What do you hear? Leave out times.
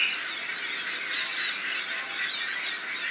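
Insects calling steadily: a continuous high-pitched trill typical of crickets.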